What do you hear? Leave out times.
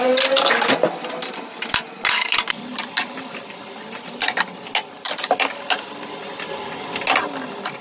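Irregular clinks and knocks of glass perfume and cosmetic bottles and a metal wire-framed mirror tray being picked up and set down on a hard dressing-table top.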